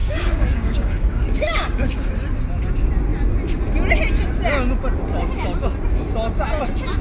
Huangxing Park, Shanghai - Shuttlecock
A group of old people are shuttlecock, Binaural recording, Zoom H6+ Soundman OKM II
Shanghai, China, November 2013